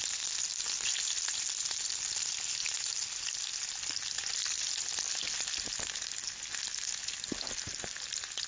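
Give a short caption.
Food sizzling as it fries in a hot pan, with scattered pops and crackles.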